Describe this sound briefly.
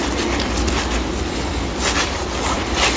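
Light scratchy rustling of paracord and fabric being handled and knotted onto a tarp tie-out, over a steady faint hiss.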